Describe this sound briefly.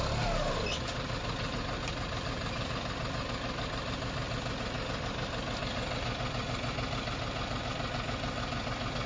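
A vehicle engine idling steadily.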